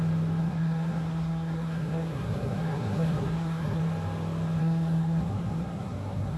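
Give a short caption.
Passenger speedboat's engines running steadily under way, heard from inside the enclosed cabin as a constant low drone.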